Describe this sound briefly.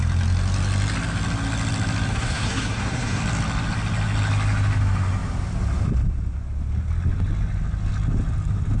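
A steady low engine hum.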